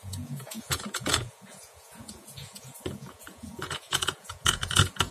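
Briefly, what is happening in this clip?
Quick, irregular light clicks and taps from a toy van and other toys being handled on a tabletop.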